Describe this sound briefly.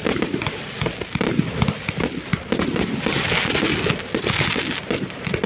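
Fireworks display.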